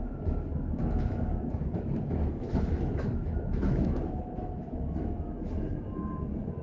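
Electric bus cabin while the bus is driving: a steady low rumble from the road, with frequent rattles and knocks from the interior and a faint steady whine.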